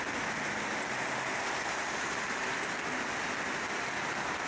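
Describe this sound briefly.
Steady rain falling.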